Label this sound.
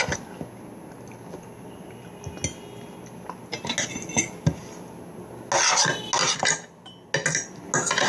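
cutlery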